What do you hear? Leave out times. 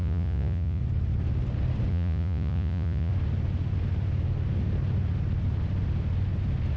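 Motorcycle cruising at a steady highway speed: a constant low engine drone with heavy wind and road noise over it.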